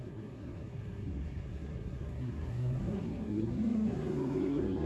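A car engine revving repeatedly, its pitch climbing in short rising runs from about halfway through and getting louder, over a low steady rumble.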